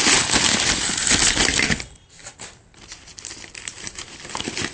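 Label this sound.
paper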